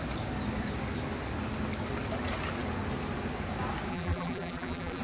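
Steady low rumble of swimming-pool water moving around the phone, with a faint steady hum underneath.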